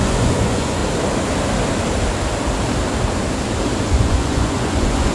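Rough surf breaking and washing up the beach: a steady rush of noise, with a low uneven rumble of wind on the microphone.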